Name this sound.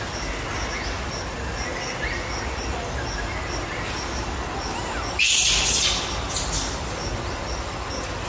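monkey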